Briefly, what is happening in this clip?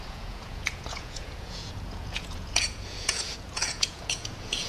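A man chewing and slurping instant noodles with wet mouth clicks and smacks, and a fork scraping and tapping on the plate.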